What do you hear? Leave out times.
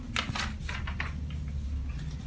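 Sheets of drawing paper being handled and shuffled, with light scattered rustles and taps over a steady low hum.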